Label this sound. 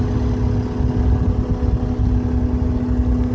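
skid steer engine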